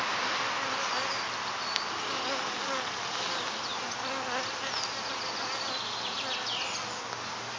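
Honey bees from a newly hived swarm buzzing around the hive entrance: a wavering hum as individual bees fly past, over a steady hiss.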